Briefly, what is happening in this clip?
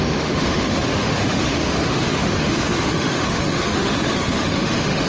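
Fast-flowing floodwater rushing, a steady noise on a phone microphone.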